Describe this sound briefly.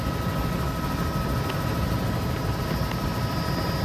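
Helicopter heard on board in flight: a steady, loud low drone of rotor and engine with a constant high whine over it.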